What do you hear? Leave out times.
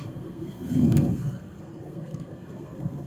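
Steady low rumble of road and engine noise heard inside a moving vehicle's cabin.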